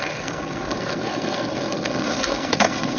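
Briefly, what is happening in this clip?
Skateboard wheels rolling on asphalt, growing louder.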